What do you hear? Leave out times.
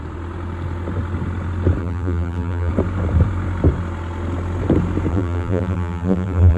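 2021 Land Rover Defender 110 crawling down a rocky track.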